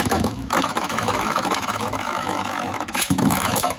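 A Beyblade spinning on a plastic stadium floor with a steady whirring hiss, after a few sharp clicks in the first second. About three seconds in, a second Beyblade is launched into the stadium with a sudden, louder burst of whirring.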